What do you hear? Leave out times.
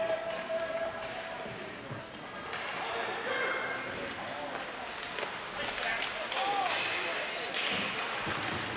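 Sounds of an ice hockey game: sharp knocks of sticks, puck and bodies against the boards, with shouts from players and spectators.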